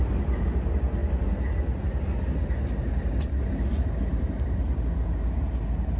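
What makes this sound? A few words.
diesel locomotive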